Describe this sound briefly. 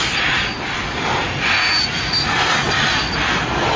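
Slow-moving steam locomotives, among them Bulleid West Country class Pacific 34007 Wadebridge, squealing and rubbing as they roll.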